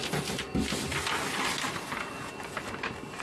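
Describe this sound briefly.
Office copier humming steadily.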